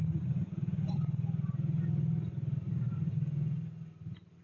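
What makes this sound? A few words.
engine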